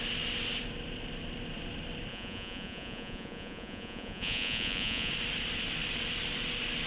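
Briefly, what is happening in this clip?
Gravity-feed spray gun hissing steadily as it sprays base coat onto a test panel, after the air pressure was raised to cure an orange-peel finish.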